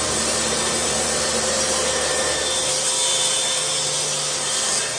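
Table saw ripping an ash board: the blade cuts with a steady noise over the motor's hum, which drops away about five seconds in.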